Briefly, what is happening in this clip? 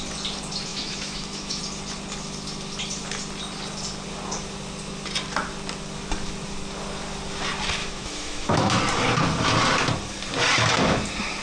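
Metal roasting tray clattering and knocking against the oven rack as it is handled in an open oven.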